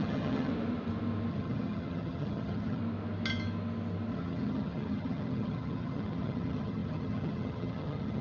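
Steady electric hum from an electric glass-top hob heating a stainless steel wok, with a single sharp metallic clink about three seconds in.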